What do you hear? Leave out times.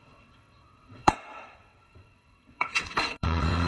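House cats meowing and yowling.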